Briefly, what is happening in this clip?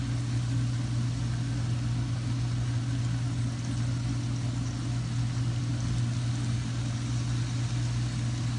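Beef steak sizzling in a frying pan as an even hiss, over a steady low hum that is the loudest part of the sound.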